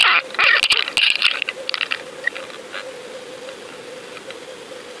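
Underwater camera rig knocking and clicking as it is jostled on the line, with a burst of sharp knocks in the first second and a half, then only faint scattered clicks over a low steady hum.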